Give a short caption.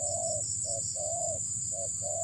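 Spotted dove (terkukur) cooing.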